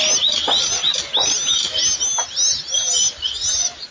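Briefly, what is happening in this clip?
Common babbler nestlings begging.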